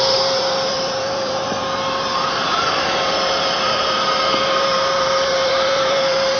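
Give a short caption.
Neato robot vacuum running on carpet: a steady motor whine with a strong single tone over the hiss of its suction.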